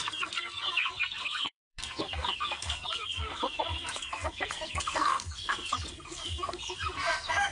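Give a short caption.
A flock of young chickens clucking and calling continuously as they peck at corn sprouts.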